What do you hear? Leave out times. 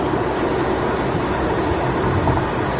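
Steady road and engine noise inside the cabin of a moving car: an even rumble and hiss with no sudden events.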